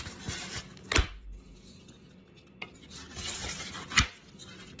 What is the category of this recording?
Sound effects > Other